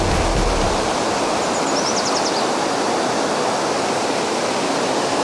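Steady rush of a fast mountain creek running high, whitewater tumbling over rocks.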